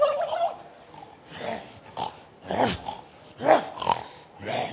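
A young man's voice making rough, animal-like growls in short, irregular bursts, about six or seven of them.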